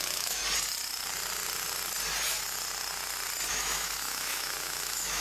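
Electric jackhammer (demolition breaker) running into loose asphalt around a manhole frame: a steady hammering rattle that swells about every second and a half.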